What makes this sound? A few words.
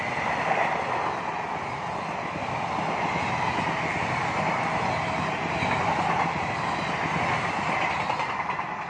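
train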